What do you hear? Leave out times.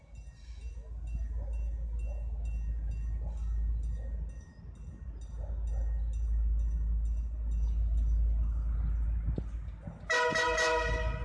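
Air horn of an approaching CNR CKD8H diesel-electric locomotive sounding three blasts, each a chord of several tones.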